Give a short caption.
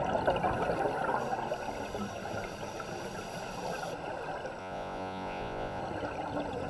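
Underwater bubbling and gurgling of scuba divers' exhaled air, a steady rushing wash that swells and eases.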